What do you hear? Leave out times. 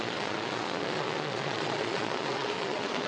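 Dirt modified race cars' V8 engines running hard around a dirt track, a loud continuous drone whose pitch rises and falls as the cars accelerate and pass.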